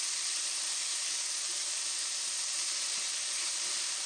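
Sliced onion, tomato and jalapeño sizzling steadily in hot oil in a stainless steel pan, with a few light scrapes as they are stirred with a silicone spatula.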